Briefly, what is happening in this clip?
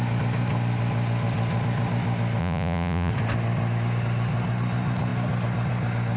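Skoda Fabia R5 rally car's turbocharged 1.6-litre four-cylinder engine running steadily with the car standing still, a deep even note with no revving.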